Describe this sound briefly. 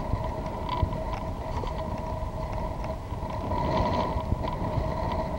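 A boat's motor running steadily with an even hum, over a low rumble of water against the hull, with a few small knocks.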